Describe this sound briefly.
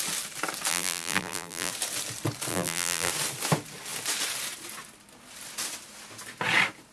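Clear plastic wrap crinkling and rustling as it is peeled off a small inkjet printer, with sharp crackles and a few louder snaps of handling.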